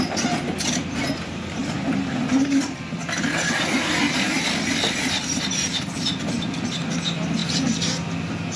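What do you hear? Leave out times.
Volvo EC210 crawler excavator's diesel engine running under working load, with scattered knocks and clatter of the bucket and tracks against loose rock.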